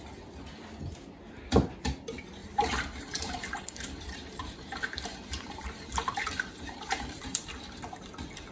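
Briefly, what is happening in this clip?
Wire whisk beating a thin mixture of buttermilk, melted butter and eggs in a ceramic mixing bowl.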